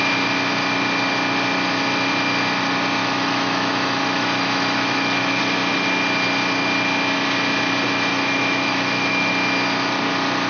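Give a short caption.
Sawmill's stationary diesel power unit running at a steady speed, with a steady high whine above the engine note.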